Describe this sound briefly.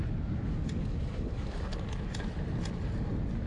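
Wind buffeting the microphone over the rumble of a Trek Slash 7 mountain bike's tyres rolling on a dirt trail.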